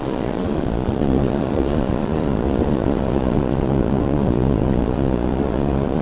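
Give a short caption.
Steady surf washing on a beach, with wind buffeting the microphone.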